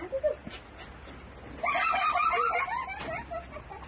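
A person laughing in a short, high-pitched, rapidly pulsing burst about halfway through.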